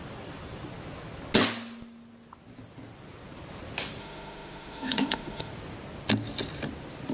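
A single sharp air rifle shot about a second in, dying away quickly. After it come short high chirps and several sharp clicks, the two loudest clicks about a second apart.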